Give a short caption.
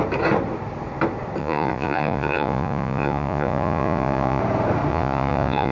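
Small hand file scraping across a small metal part.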